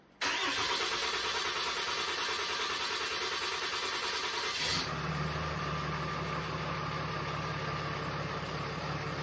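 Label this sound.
diesel engine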